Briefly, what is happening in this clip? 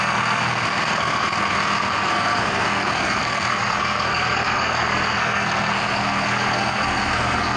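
Cummins 5.9-litre inline-six diesel engine of a 2001 Dodge Ram 2500 pickup, idling steadily.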